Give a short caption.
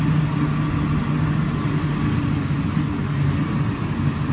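Komatsu PC360LC excavator's diesel engine running steadily, its note dipping and rising slightly in pitch now and then, with a few faint knocks.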